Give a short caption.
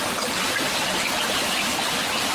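Steady trickling rush of a small stream.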